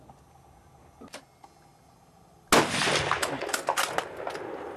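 A single hunting rifle shot from a scoped rifle, a sudden loud crack a little under three seconds in, followed by about two seconds of fading noise with scattered clicks.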